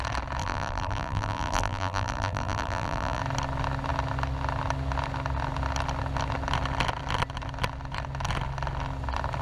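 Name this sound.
airplane engine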